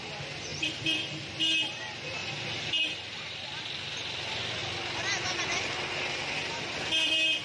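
Street traffic hum with several short vehicle horn toots, a longer honk near the end.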